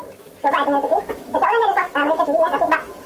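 A voice singing or humming a tune in short phrases about a second long, with held, wavering notes and brief pauses between them.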